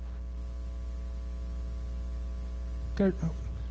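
Steady electrical mains hum, a low drone with a few fixed overtones, with a brief spoken word about three seconds in.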